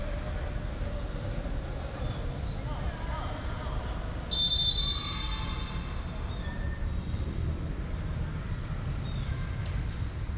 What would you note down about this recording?
bus station, In the station hall